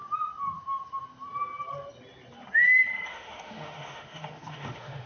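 Whistling: a thin, wavering tone for about two seconds, then a short, loud whistle that rises and holds briefly about three seconds in.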